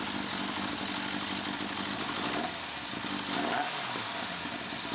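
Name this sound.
motorcycle engine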